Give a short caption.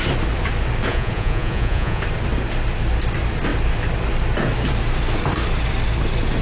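Scattered clicks, knocks and rustles of hands working at a cardboard trolley-jack box and handling a metal tool, over a steady low rumble.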